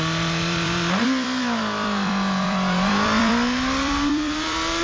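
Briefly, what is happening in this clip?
Honda CB650R's inline-four engine pulling hard from a standstill, the revs climbing in surges with sudden drops in pitch at the gear changes.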